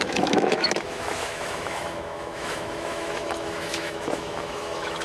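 A hooked zander splashing at the water's surface as it is played beside the boat, once about half a second to half a second in and again near the end, over a steady motor hum.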